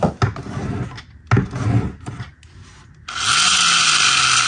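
Hot Wheels Pull-Back Speeders Heavy Hitcher toy truck's pull-back motor: a few light scrapes and clicks as the car is rolled back, then about three seconds in a sudden loud whirring noise as the wound spring spins the gears and wheels. The whir slowly drops in pitch and fades as the spring unwinds.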